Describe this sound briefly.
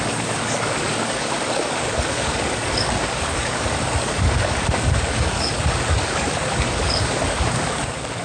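Running stream water flowing steadily.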